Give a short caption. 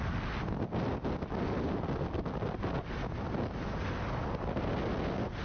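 Freefall airflow buffeting a helmet-mounted camera's microphone: loud, steady rushing wind noise.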